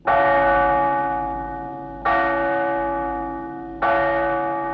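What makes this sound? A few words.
church bell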